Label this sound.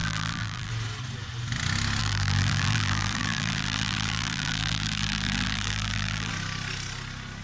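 ATV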